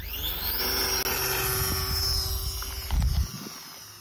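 The small electric motor and propeller of an XK A220 P-40 Warhawk RC plane whine up in pitch as the throttle opens for a take-off from the ground. The whine then runs steadily, slowly fading and dropping a little in pitch as the plane moves away. A brief low rumble comes about three seconds in.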